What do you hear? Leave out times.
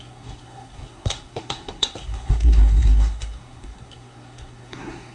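Scattered small clicks from a computer mouse and its scroll wheel.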